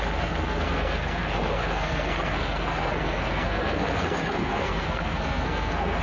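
Shallow floodwater rushing along a street and pavement, a steady noise of running water.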